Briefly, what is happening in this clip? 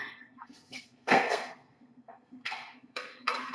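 Kitchenware being handled on a counter: a string of short clatters and scrapes.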